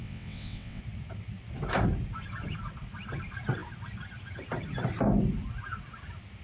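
Two heavy thumps on the boat deck, about three seconds apart, with faint light ticking of a spinning reel being cranked between and after them.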